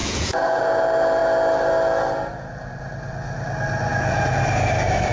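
Freight train tank cars rolling on the rails, then after a cut a diesel locomotive's multi-chime horn sounds for about two seconds. The horn stops, the rumble of the approaching locomotive builds, and the horn sounds again, louder, near the end.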